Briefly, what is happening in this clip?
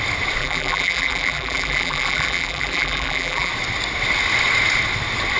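Steady rush of a large, choppy whitewater river heard from an inflatable raft, with wind rumbling on the microphone.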